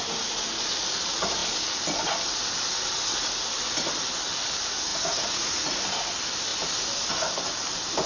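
Beef pieces and vegetables in sauce and ghee sizzling steadily in a frying pan over a gas flame while a metal spatula stirs and turns them, scraping the pan about once a second.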